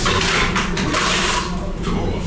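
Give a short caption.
Plastering trowel scraping sand-cement render on and off a board and spreading it onto the wall.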